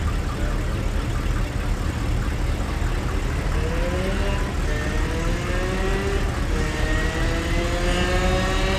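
Low, steady V8 engine rumble of a late-1960s Lincoln Continental convertible rolling slowly past. From about three and a half seconds in, a higher pitched tone joins and rises gradually in several steps.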